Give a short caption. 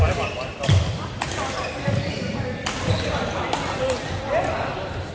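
Badminton play on an indoor court: sharp clicks of rackets hitting the shuttlecock and thuds of footsteps on the court floor, with voices in the background.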